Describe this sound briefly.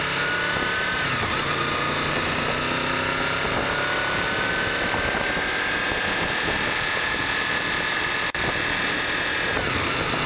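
Honda VFR800's V4 engine running under way, its pitch rising and falling slowly with the throttle, over a steady rush of wind and road noise.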